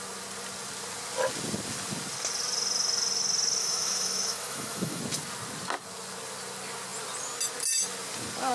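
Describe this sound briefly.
Honey bees buzzing around the hive, single bees now and then flying close past with a wavering drone. A few sharp knocks sound.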